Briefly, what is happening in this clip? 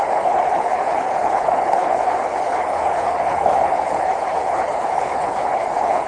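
Steady rush of a shallow river running over stones.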